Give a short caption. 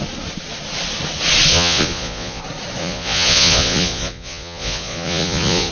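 Rustling and rubbing of objects being handled, with several sharp clicks and knocks scattered through it.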